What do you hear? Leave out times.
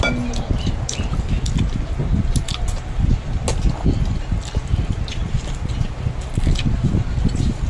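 Young children eating with their hands: chewing and mouth noises with scattered light clicks and clinks of plates, over a steady low rumble.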